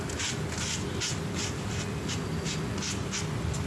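A piece of cardboard scraped across paper, spreading thick paint in short repeated strokes, about two to three a second. Faint.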